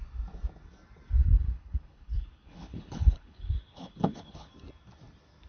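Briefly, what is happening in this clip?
Kitchen knife cutting through raw beetroot onto a plastic cutting board.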